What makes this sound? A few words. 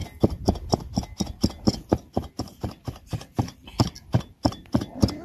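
loom beater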